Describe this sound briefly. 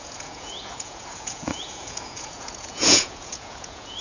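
A dog rummaging and sniffing through dry brushwood and forest litter, with scattered twig clicks and rustles and two short bursts of noise.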